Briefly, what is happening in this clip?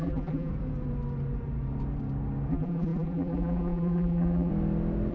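In-cabin sound of a VW Golf 7.5 GTI TCR's turbocharged 2.0-litre four-cylinder driven hard on track. The engine note falls as the car slows for a corner.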